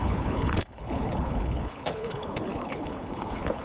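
City street traffic with a low rumble on the microphone, broken off by a loud knock from the handheld camera being moved about a second in; after that, lighter street noise with scattered small clicks of handling.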